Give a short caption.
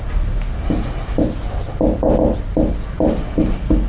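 Marker pen scratching and squeaking on a whiteboard in a quick run of short strokes as a heading is written and underlined.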